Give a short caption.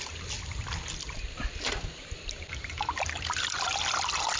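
Water sloshing and splashing as hands rub and turn diced raw chicken being washed in a steel bowl, in uneven bursts.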